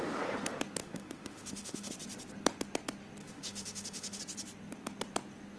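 Hand rubbing softly, then fingernails scratching in quick runs of faint, fine clicks, with a few sharper single clicks.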